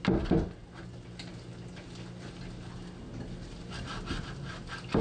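Hands squeezing and rubbing wet tortilla dough of flour, oil and water in a glass bowl, a soft, steady squishing. Three dull knocks stand out, two close together near the start and one near the end.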